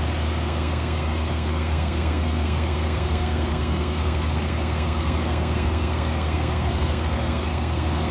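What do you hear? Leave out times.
Large band sawmill running with a steady, loud, low drone while a big slab of suar wood is fed through its blade.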